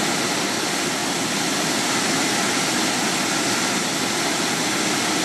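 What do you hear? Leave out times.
Steady drone of a light propeller airplane's engine and rushing air, heard from inside the cabin during a landing.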